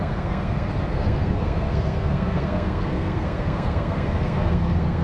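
MAN Lion's City A22 Euro 6 single-deck bus running along the road, heard inside the passenger cabin: a steady rumble of engine and road noise. A steady low hum joins it about four and a half seconds in.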